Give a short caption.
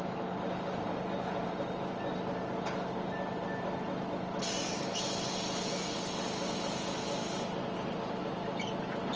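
Diesel engine of a Scania CN94UA OmniCity articulated city bus idling steadily, heard from inside the bus.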